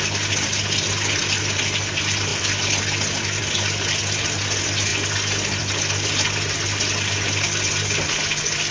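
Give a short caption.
Whirlpool AWG 371 front-loading washing machine on a rinse.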